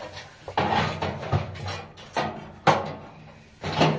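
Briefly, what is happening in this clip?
Metal tongs clanking and scraping against a sheet-metal stove's firebox and a metal tray as hot coals are lifted out: a few sharp metallic knocks with brief ringing.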